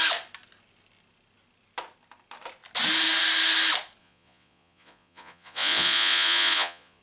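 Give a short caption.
Cordless drill/driver backing out the screws that hold a telephone's circuit board.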